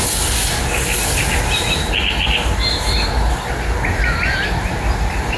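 A few faint bird chirps and one short wavering whistled call over a steady low rumble.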